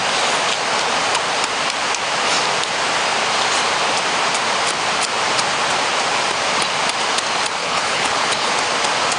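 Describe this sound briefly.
A steady rushing noise like rain or running water, with many small sharp clicks scattered through it.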